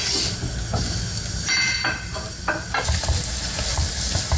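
Hotteok frying in oil in a nonstick pan, sizzling, with several short knocks and scrapes of a wooden spatula against the pan as the pancakes are pressed flat.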